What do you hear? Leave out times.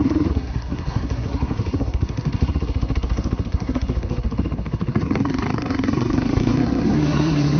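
Yamaha YFZ450 sport ATV's single-cylinder four-stroke engine running loud as it is ridden, its pitch rising and falling over and over as the throttle is opened and closed.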